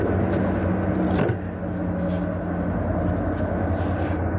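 Road traffic crossing the highway bridge overhead: a steady low drone, with one sharp click about one and a half seconds in.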